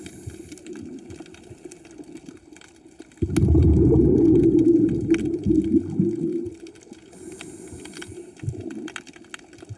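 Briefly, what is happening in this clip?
Scuba diver breathing through a regulator underwater.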